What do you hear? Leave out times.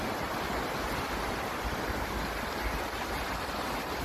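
Small sea waves breaking and washing up a sandy shore in a steady, even rush. Wind buffets the microphone.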